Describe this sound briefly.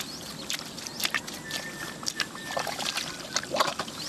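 Rice seedlings being transplanted by hand into the wet mud of a flooded paddy: irregular squelching, sloshing and small splashes of water as hands push the seedlings into the mud and legs shift through it.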